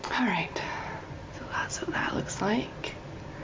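A woman speaking softly, close to a whisper, in short breathy phrases.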